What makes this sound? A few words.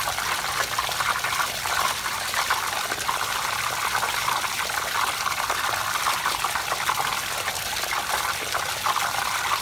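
running water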